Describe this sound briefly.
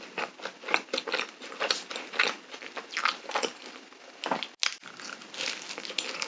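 Close-up eating sounds of cream-filled donuts with whipped cream: soft biting and wet chewing, made up of many small sticky mouth clicks. The sound drops out briefly a few times.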